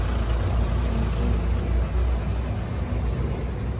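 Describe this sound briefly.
A steady, loud low rumble of an engine running.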